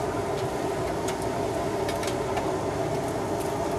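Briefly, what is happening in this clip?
Metal tongs clicking and tapping now and then against a flat griddle and the Taiwanese sausages grilling on it, over a steady hum.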